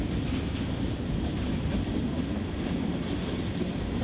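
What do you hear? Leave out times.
Freight train cars rolling past at close range: a steady rumble with the wheels clattering over the rail joints.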